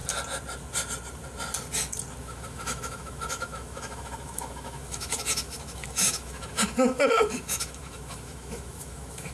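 A person eating a mouthful of gimbap, with breathy nose breathing and small clicks. About six and a half seconds in comes a short, loud vocal outburst, muffled through the full mouth.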